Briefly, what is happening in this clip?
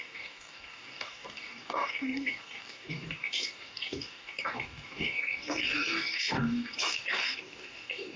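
Striploin steaks sizzling in hot oil in a frying pan: a steady hiss broken by many irregular crackles and pops of spitting fat.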